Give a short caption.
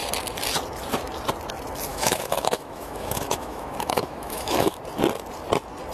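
Packed snow and thin sheet ice being bitten and chewed close to the microphone.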